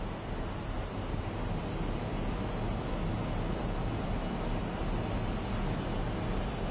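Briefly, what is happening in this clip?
Heavy machinery engines running steadily under a dense mechanical din.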